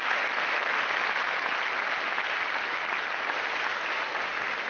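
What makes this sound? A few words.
applause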